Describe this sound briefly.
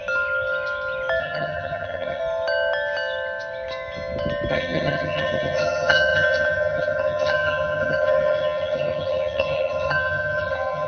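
Wind chimes ringing: many clear tones struck at irregular moments, each ringing on and overlapping the others.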